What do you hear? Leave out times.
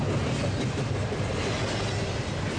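Freight train cars rolling past steadily, with the wheels clicking over rail joints.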